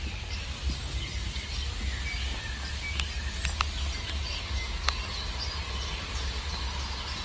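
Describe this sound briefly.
Outdoor garden ambience: a steady, uneven low rumble of wind on the microphone, with scattered faint high chirps of birds and insects.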